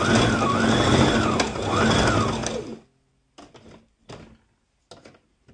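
Electric household sewing machine running a straight stitch, stopping abruptly about three seconds in. A few faint clicks and rustles follow.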